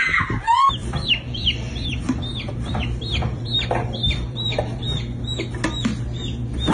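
Baby chick peeping: a steady string of short, high, falling peeps, about three a second. A louder rising sound at the very start and a brief burst of noise near the end.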